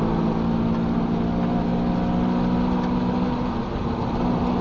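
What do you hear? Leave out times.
Honda Civic Si (FA5) sedan's four-cylinder engine heard from inside the cabin while the car is driven at speed, over a steady haze of road and wind noise. The engine note holds a mostly steady pitch.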